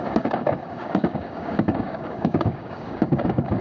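Alpine slide sled running down its track, a steady rumble broken by sharp clacks about every two-thirds of a second as it crosses the seams between track sections.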